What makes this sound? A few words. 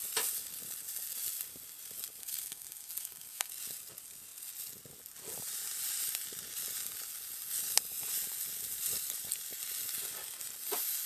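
grilling meat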